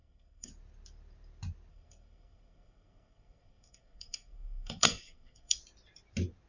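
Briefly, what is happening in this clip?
Irregular small clicks and taps of an iPhone 6s being reassembled by hand with a precision screwdriver.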